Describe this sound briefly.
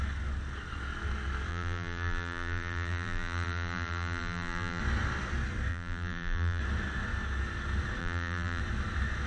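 Motorcycle engine running under way.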